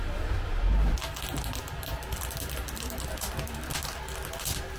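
After a low rumble for about the first second, a fire burning in a metal drum stove crackles: irregular sharp pops and snaps, one louder snap near the end.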